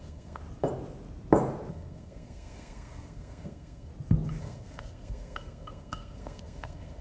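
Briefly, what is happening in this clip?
Wooden rolling pin rolling pie dough on a floured stainless-steel table: a faint rub of the pin over the dough.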